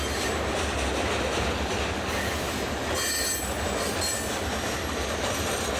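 Covered grain hopper cars of a freight train rolling by close, wheels rumbling and clattering on the rails, with a brief high wheel squeal about three seconds in.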